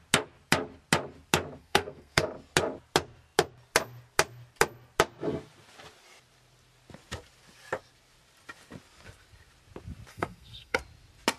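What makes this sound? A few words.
hammer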